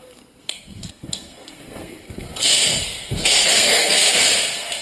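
Footsteps and the shuffle of clothing and gear of a player moving on foot, with a sharp tap about half a second in and two loud hissing rushes of noise in the second half.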